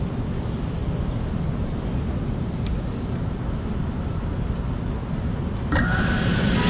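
A steady, low-heavy noise of wind and distant city traffic. About five and a half seconds in, the motors of a GEPRC Cinelog 35 FPV drone spin up with a sudden high whine. Near the end the whine rises and wavers in pitch as the throttle comes up for takeoff.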